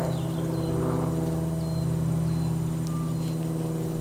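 Light aircraft's piston engine and propeller droning steadily at a constant pitch, a low hum with several overtones.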